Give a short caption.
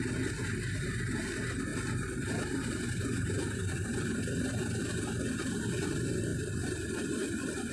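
A vehicle's engine and road noise heard from inside the vehicle as it drives along, running steadily.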